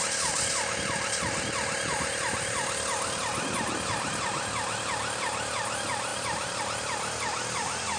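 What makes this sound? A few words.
siren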